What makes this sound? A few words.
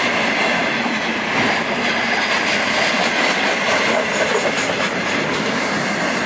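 freight train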